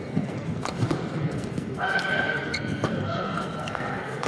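Badminton doubles rally: sharp hits of rackets on the shuttlecock about a second in, at about three seconds and near the end. In between come two long squeaks of court shoes sliding on the court mat.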